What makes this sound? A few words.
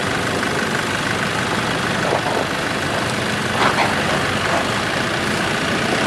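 4WD engine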